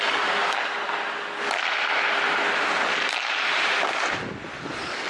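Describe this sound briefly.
Ice hockey skate blades scraping and carving on the ice close by, with several sharp clacks of sticks and puck.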